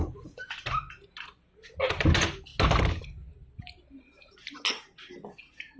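Handling noise from a phone being moved about, with scattered knocks and rustles; the two loudest bumps come about one and a half and two and a half seconds in.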